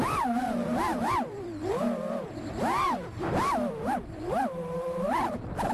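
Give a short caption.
FPV freestyle quadcopter's brushless motors and propellers, heard from the onboard camera.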